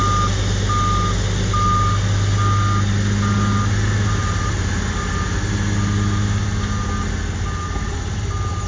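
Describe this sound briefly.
JCB 436ZX wheel loader's Perkins 1006.6T six-cylinder turbo diesel working under load while pushing earth.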